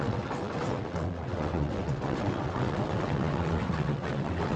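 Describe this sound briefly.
Front-load washing machine running at full speed with a heavy stone in its drum, its casing torn open: a loud, continuous clattering and banging as the wildly unbalanced drum and loose parts knock about.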